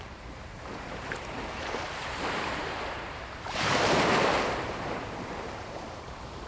下埔下, Jinning Township - Sound of the waves
Sound of the waves
Zoom H2n MS+XY
金門縣 (Kinmen), 福建省, Mainland - Taiwan Border